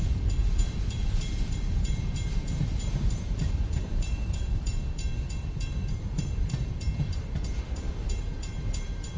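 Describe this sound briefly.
Freight train of tank cars and covered hoppers rolling past.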